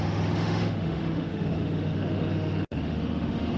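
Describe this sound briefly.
Motorcycle engine running steadily under way, heard from the rider's seat, its pitch shifting with the throttle, with wind rushing over the bike in stretches.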